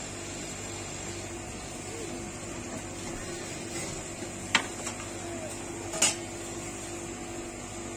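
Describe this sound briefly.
Steady hum of a rolled-ice-cream cold-plate machine's refrigeration unit.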